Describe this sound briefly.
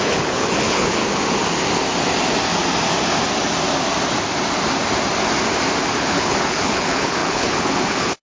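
Steady rush of water from the Hirikatu Oya stream at the Nonpareil Estate waterfall, pouring over rocks.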